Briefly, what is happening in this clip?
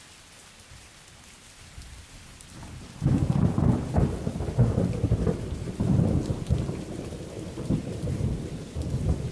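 Steady rain.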